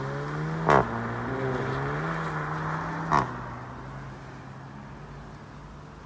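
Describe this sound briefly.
Seat Leon Cupra hatchback accelerating hard.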